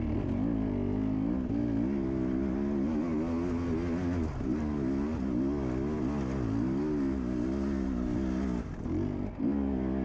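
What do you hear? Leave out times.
Enduro dirt bike engine heard from on board, revving up and down constantly as the throttle is worked over rough trail.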